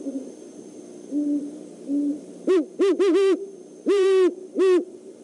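Great horned owl hooting: a few soft, low hoots in the first half, then a louder series of about six hoots from about halfway, one of them drawn out longer than the rest.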